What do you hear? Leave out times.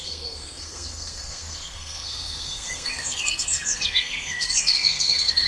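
Several songbirds singing at once, a dense mix of quick high chirps and trills, over a steady low rumble.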